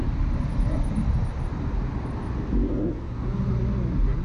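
Steady road and traffic noise picked up from a moving bicycle: passing motor traffic, with wind rushing over the microphone as a dense, even rumble.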